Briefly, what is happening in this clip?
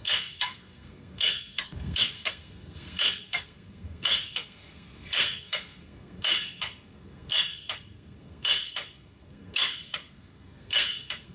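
A mallet strikes a piece of stock held against the drive shaft of a Mud Buddy mud-motor lower unit, hammering the shaft forward out through its bushing.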